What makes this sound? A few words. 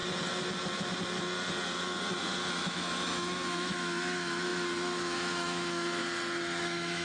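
tractor engine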